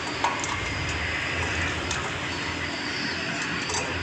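A few faint, light clicks of a wrench on the carburetor and air-filter mounting bolts of a petrol generator engine, over a steady low background noise.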